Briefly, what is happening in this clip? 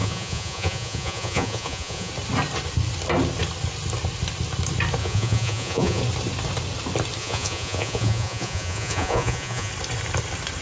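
Paneer cubes frying in oil in an iron kadai: a steady sizzle with scattered sharp pops and crackles.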